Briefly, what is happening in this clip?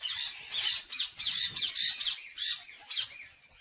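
Parakeets squawking: rapid high-pitched calls in long bouts, broken by three short pauses.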